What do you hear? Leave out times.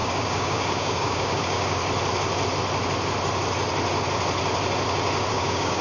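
Diesel-electric locomotive, an Alsthom AHK, idling steadily with a constant hum.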